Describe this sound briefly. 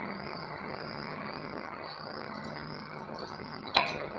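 Fingers mixing and squeezing rice and dal on a stainless steel plate, with three sharp clinks against the steel.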